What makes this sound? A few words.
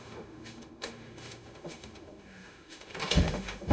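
body impact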